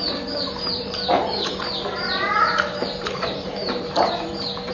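Chickens calling: a steady run of short, high, downward-falling peeps, about three a second, with a longer rising call in the middle.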